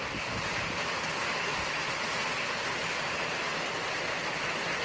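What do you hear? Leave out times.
Heavy hail and rain falling steadily on a sagging cloth canopy and marble paving, an even dense patter.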